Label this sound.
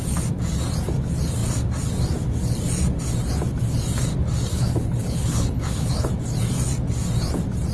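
sharpening stone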